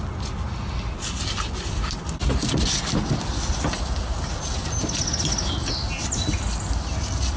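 Small metallic clicks and taps as a wrench tightens the centre fitting of a fuel sump plate onto the bottom of a truck's fuel tank, with a few louder knocks about two to three and a half seconds in.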